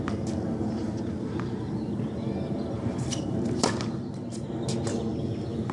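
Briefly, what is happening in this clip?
Tennis serves.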